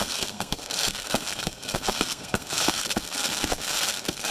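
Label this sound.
firework cake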